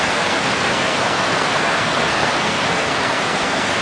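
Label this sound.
rain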